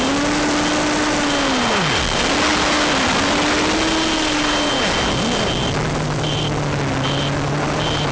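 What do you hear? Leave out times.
FPV quadcopter's electric motors and propellers whirring over a steady rush of air, their pitch rising and falling as the throttle changes, heard from the drone's onboard camera.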